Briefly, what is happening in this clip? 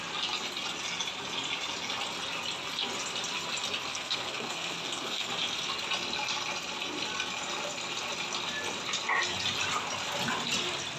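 Water running steadily from a kitchen tap.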